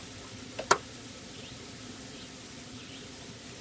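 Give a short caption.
Low, steady buzz of a flying insect.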